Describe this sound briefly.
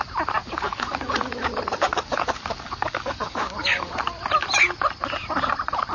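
A flock of chickens clucking and calling while feeding, over many quick clicks of beaks pecking at feed in plastic plates.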